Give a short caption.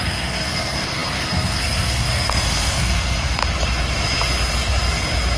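Steady low rumble of a train, with a few sharp clicks and knocks now and then and a faint steady high whine.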